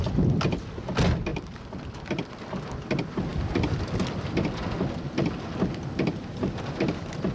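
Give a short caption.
Rain falling, with drops hitting close to the microphone as a dense, irregular run of sharp taps over a deep rumble.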